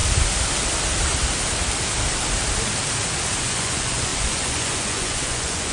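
Steady rushing wind noise on the microphone in open country, with an uneven low rumble of buffeting that eases after the first two or three seconds.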